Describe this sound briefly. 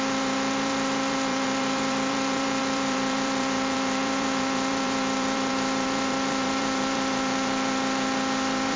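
Steady electrical hum made of several fixed tones that do not change as the vehicle moves, typical of interference picked up by a vehicle-mounted camera recorder.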